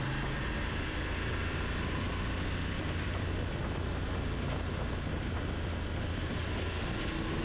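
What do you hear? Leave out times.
BMW F850GS Adventure's parallel-twin engine running under way, a steady low drone mixed with wind rush.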